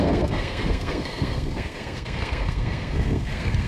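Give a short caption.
Wind noise on a helmet-mounted action camera's microphone, with a downhill mountain bike's tyres rolling over a dirt trail.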